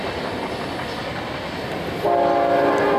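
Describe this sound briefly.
Mixed freight train cars rolling past, a steady rumble of wheels on rail that slowly fades as the train clears.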